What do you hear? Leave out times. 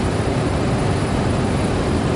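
Steady cockpit drone of a Cessna 208 Grand Caravan's single turboprop engine and propeller in cruise-descent, an even low rumble with a faint steady tone over it.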